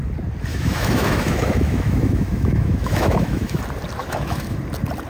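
Small waves washing over sand in shallow water at the shoreline, with two louder washes about two seconds apart. Wind rumbles on the microphone underneath.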